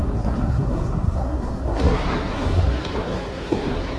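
Irregular clicking and footsteps over courtroom room noise, a dense patter of small knocks as people move about.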